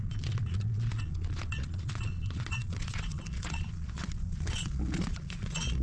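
Footsteps in sandals on a stony dirt road: irregular crunching and scuffing of grit and small stones, over a low steady hum. Near the end a low wind rumble on the microphone comes up.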